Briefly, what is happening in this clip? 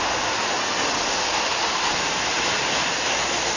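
Heavy rain falling steadily on a wet road, with motorbikes, an auto-rickshaw and buses hissing through the water as they pass.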